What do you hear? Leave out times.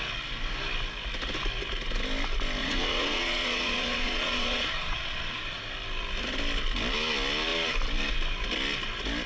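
Off-road dirt bike engine revving up and down over and over as it is ridden hard over rough ground, with rattling and clatter from the bike.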